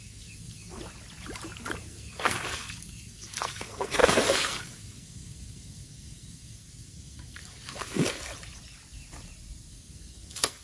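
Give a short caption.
Water splashing and sloshing in a few short bursts.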